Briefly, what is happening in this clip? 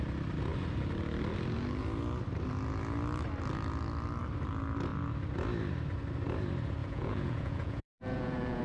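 Engines of a pack of quad ATVs and dirt bikes riding along a street, their pitch rising and falling as they rev and shift.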